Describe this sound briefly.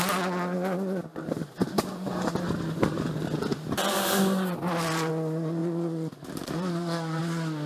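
Rally cars driven flat out one after another, engines revving hard and dropping back through gear changes, with short sharp cracks from the exhausts.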